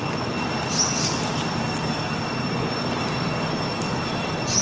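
Steady outdoor background noise with a thin, high, steady whine over it, and a brief high chirp about a second in and again near the end.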